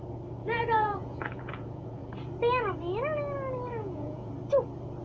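High-pitched, meow-like vocal calls: a short one about half a second in, two longer ones in the middle that rise and then fall in pitch, and a brief sharp one, the loudest, near the end.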